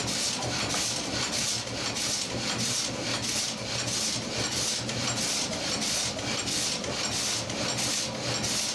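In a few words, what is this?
sawmill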